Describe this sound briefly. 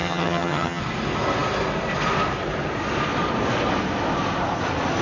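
Jet airliner engines running in a loud, steady roar with a faint high whine as narrow-body airliners come in low on landing approach.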